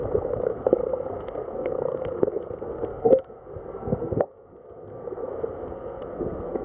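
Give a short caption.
Muffled underwater sound of sea water sloshing and gurgling against a camera held just below the surface.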